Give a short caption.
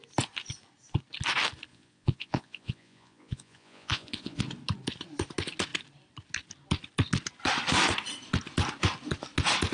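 Computer keyboard typing in irregular bursts.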